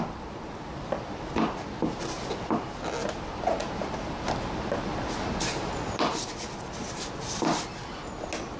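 Plastic airbox cover of a Volvo V70 being fitted back onto the air filter housing: a string of irregular sharp plastic knocks and clicks as it is pushed and worked into place, the loudest just after the start and again near the end.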